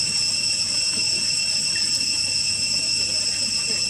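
Steady high-pitched drone of an insect chorus, several unbroken tones held at a constant level over a low background rumble.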